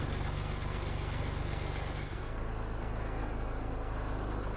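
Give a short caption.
Tractor engine running steadily under light load while towing a bale loader across a hayfield.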